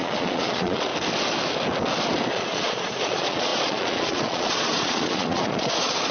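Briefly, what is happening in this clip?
Strong storm wind buffeting the microphone over the steady rush of heavy surf breaking on the shore and against the breakwater.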